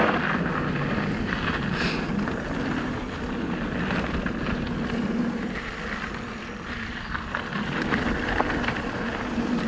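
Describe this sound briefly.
Merida eOne-Sixty 800 electric mountain bike riding fast down a gravel dirt trail: tyres crunching over loose gravel and the bike rattling over bumps, with a few sharper knocks, and wind buffeting the microphone.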